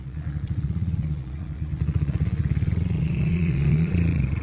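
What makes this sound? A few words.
UTV engine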